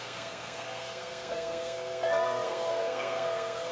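Large tubular wind chime set ringing by hand. Several long, overlapping tones sound together, with new notes joining about a second and a half and two seconds in, each ringing on.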